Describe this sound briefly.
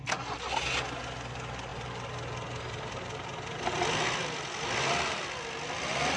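1974 Toyota Corolla's four-cylinder engine running after its jammed valve tappets were reset to cure hard starting.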